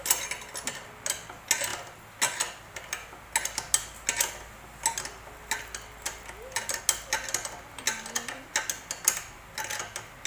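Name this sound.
ratchet wrench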